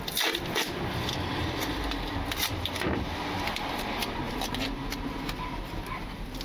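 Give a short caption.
Low rumble with scattered knocks and clicks from the front end of a 2018 Nissan Leaf, picked up by a lapel mic taped to a member under the bonnet.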